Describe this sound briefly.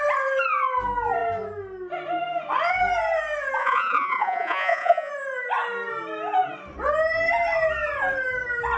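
A man and two dogs, a yellow Labrador and a brown poodle, howling together.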